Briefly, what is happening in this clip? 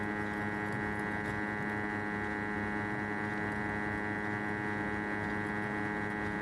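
Hot-air rework station running: a steady electrical hum with many overtones, its blower heating a phone board to soften the glue under a chip.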